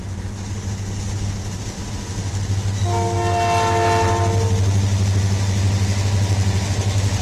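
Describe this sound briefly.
Kansas & Oklahoma Railroad diesel locomotives passing close by with a steady low engine drone.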